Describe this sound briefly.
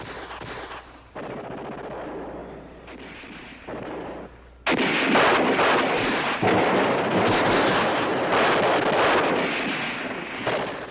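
Dense battle gunfire from the war drama's soundtrack.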